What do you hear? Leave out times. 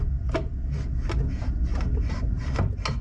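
Scattered light clicks and taps, with some rubbing, as a Ferrari 360 Challenge Stradale's front brake caliper is handled and eased off its carbon-ceramic disc, over a steady low rumble.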